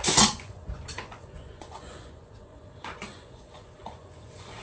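Plastic screw lid of a large protein powder tub being twisted off and handled: a loud plastic knock about half a second in, then a few faint taps and rustles of the plastic tub and lid.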